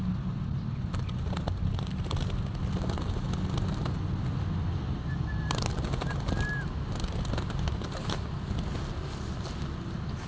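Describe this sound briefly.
Outdoor ambience.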